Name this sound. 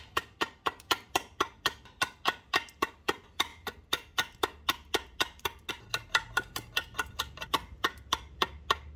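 wood file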